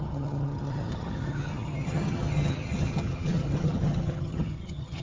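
Deep rumble of a car driving on a wet road, heard from inside the car, swelling about two seconds in and easing off near the end.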